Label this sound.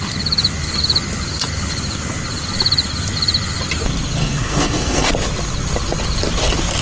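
insects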